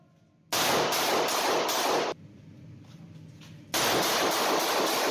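A revolver is fired in two quick strings of shots that run together and ring off concrete-block walls. The first string starts just under half a second in and the second about three and a half seconds in, each lasting about a second and a half.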